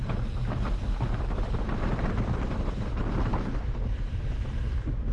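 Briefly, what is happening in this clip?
Wind buffeting the microphone of a camera riding on a mountain bike at speed, a steady low rumble, with scattered clicks and knocks from the bike and its tyres on a dirt singletrack.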